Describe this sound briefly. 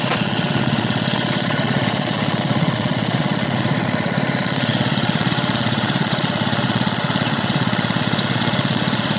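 Heavy diesel engine running steadily.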